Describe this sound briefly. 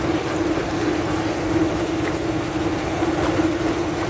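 A boat engine running steadily on the water with a constant hum, along with rushing water and wind on the microphone.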